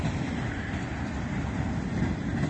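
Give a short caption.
EMD MP15 diesel switcher locomotive running close by.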